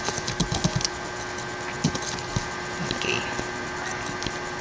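Computer keyboard keystrokes and clicks: a few sharp taps with gaps between them, over a faint steady electrical hum.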